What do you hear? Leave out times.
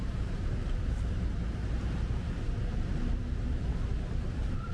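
Steady low rumble of busy city street traffic, loud and unbroken.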